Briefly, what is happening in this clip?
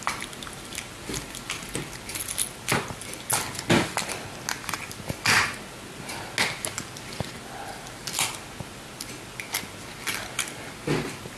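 Fluffy slime with googly eyes mixed in, stirred with a plastic spatula in a plastic bowl: irregular sticky pops and clicks.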